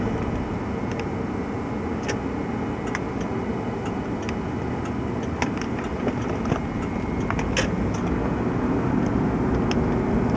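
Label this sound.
car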